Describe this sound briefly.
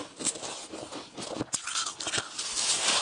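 Mouthfuls of soft freezer frost bitten and chewed: a dense run of crisp, squeaky crunches.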